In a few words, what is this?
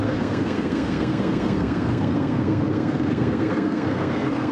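freight train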